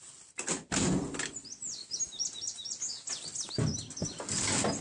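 The door of a 1969 VW Beetle (Baja Bug) clicking open with a loud clunk about a second in, then a bird chirping a quick run of short descending notes, then rustling and light clanks as someone climbs into the driver's seat. The engine is not running.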